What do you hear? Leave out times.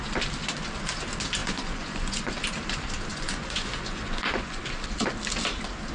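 Wood fire crackling: irregular sharp pops and snaps over a low steady hiss.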